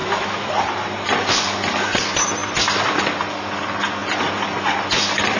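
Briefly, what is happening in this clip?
Automatic folder-gluer for crash-lock-bottom corrugated boxes running. A steady mechanical hum sits under frequent, irregular clacks and knocks as the machine handles the cardboard blanks.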